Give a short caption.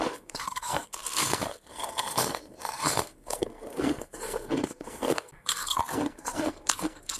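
Crisp crunching of freezer frost being bitten and chewed, a quick, dense run of crunches with only brief pauses between mouthfuls.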